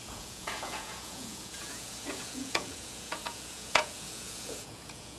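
Pork belly and ginseng slices sizzling on a grill plate, with a steady hiss. A few sharp clicks of a metal utensil against the plate come in the second half, the loudest about four seconds in.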